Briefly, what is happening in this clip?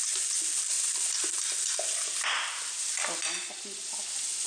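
Diced calabresa sausage sizzling in a non-stick frying pan, rendering in its own fat with no oil added: a steady frying hiss.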